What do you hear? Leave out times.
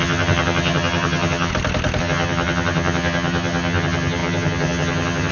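Homemade 4x4 tractor's engine running steadily with a fast, even firing rhythm as the tractor creeps over gravel, driven through a chain drive that replaced its slipping belts.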